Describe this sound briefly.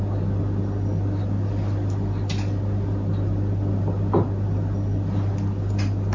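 A steady low hum with a few light clicks and taps as raisins are scattered onto porridge in a ceramic bowl and the spoon in it is handled.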